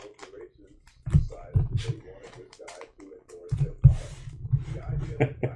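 Hands handling trading-card packs and cards on a table: scattered clicks and rustles with several dull thumps.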